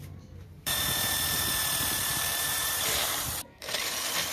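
Corded electric drill with a step bit drilling into a steel motorcycle handlebar. The motor starts about a second in and runs steadily with a high whine, cuts out for a moment about three and a half seconds in, then starts again.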